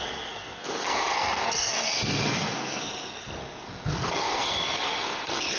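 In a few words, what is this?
squash ball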